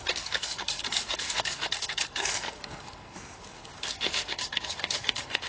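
Rapid, irregular scratching and rustling of a pug puppy rooting about in a leafy shrub, with a short pause about halfway.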